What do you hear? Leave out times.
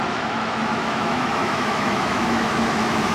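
Santiago Metro NS-74 rubber-tyred train pulling into a station: a loud rushing run with a tone that falls in pitch as the train slows.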